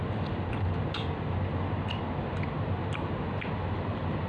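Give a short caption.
Close-up mouth sounds of eating ripe mango flesh off the skin: scattered wet clicks and lip smacks over a steady background hiss.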